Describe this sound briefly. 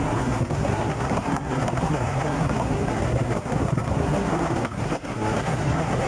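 Steady, loud running noise of a ride aboard a 7¼-inch gauge miniature railway train moving along the line.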